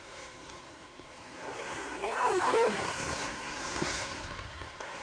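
A nylon tent's door zipper being pulled open, its rasp wavering in pitch as it is drawn unevenly, amid the rustle of tent fabric.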